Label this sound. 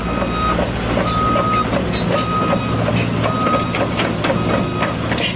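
excavator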